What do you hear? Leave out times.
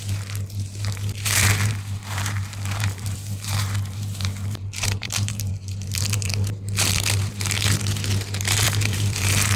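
Hands squeezing and crushing handfuls of dry, brittle soap shavings and thin soap slices, giving a dense, irregular crunching and crackling. A steady low hum runs underneath.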